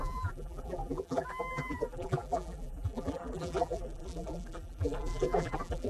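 A seagull calling over and over: three drawn-out calls on one steady pitch, a couple of seconds apart, with small clicks and knocks in between.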